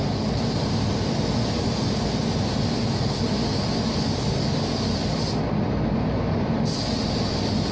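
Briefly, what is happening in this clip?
Steady rushing noise of a paint spray booth's ventilation fans and airflow, with the hiss of a compressed-air spray gun spraying paint onto car panels.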